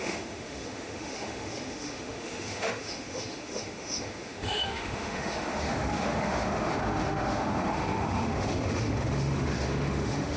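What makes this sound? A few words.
bird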